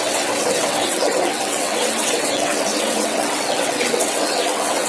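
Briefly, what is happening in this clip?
Birds chirping.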